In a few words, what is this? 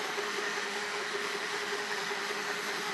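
lathe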